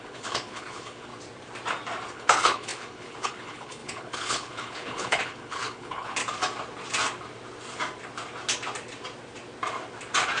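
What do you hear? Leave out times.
Umbrella cockatoo biting and chewing a cardboard tube with its beak.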